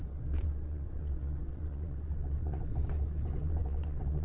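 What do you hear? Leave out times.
A vehicle driving on a corrugated gravel road: a steady low rumble of tyres on gravel.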